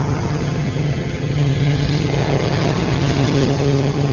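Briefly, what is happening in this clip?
A Cub Cadet 982 garden tractor running under way while towing a Trac Vac leaf vacuum, whose 5-horsepower horizontal-shaft engine runs at the same time.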